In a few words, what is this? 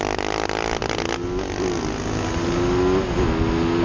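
dirt bike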